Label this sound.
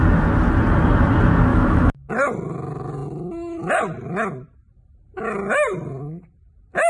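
dog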